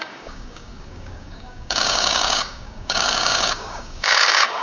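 Camera shutters firing in rapid bursts, three short bursts of fast clicking about two, three and four seconds in, the last the loudest, over a faint low hum.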